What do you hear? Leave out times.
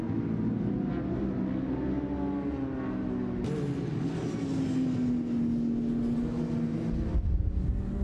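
Racing motorcycle engines at high revs as bikes lap a circuit, several engine notes gliding up and down in pitch as the bikes pass and shift gear.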